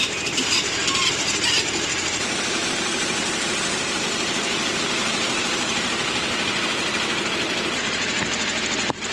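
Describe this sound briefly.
Komatsu PC55MR mini excavator's diesel engine running under load while it digs and dumps dirt and rock into a drywasher, with gravel pouring and rocks clattering off the screen.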